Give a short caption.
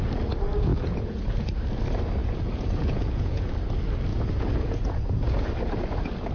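Wind rushing over the camera microphone and a mountain bike's tyres rolling over a dirt trail at speed, with frequent clicks and knocks as the bike rattles over bumps.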